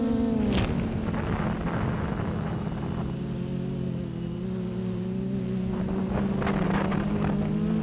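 Brushless motors and 10-inch propellers of a 6S quadcopter, heard from the aircraft itself. The motor whine drops in pitch about half a second in as the throttle comes off, leaving gusty rushing air from the props and wind while it descends, then the whine picks up and rises again near the end as the throttle comes back on.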